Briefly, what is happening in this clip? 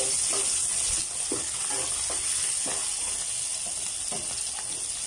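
Onion, tomato and garlic sizzling in hot oil in a nonstick wok, with a spatula stirring and scraping them in a run of short strokes.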